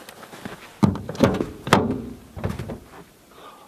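Toyota FJ Cruiser door being opened: three sharp clunks from the latch and door between about one and two seconds in, then a few softer knocks.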